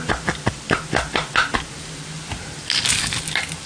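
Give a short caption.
A small plastic brush scratching and prying pressed highlighter powder out of its plastic compact, the powder crumbling in rapid clicky scrapes that come in runs.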